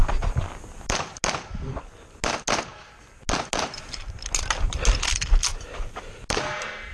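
Semi-automatic pistol firing a dozen or so shots, mostly in quick pairs. Some of the later shots are followed by a ringing tone like hit steel targets.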